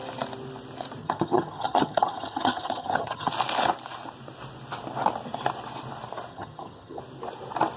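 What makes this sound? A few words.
packaging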